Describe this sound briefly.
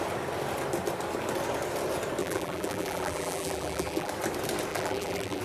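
HO scale model train running along its track: a steady rolling whir with many small, irregular clicks from the wheels on the rails.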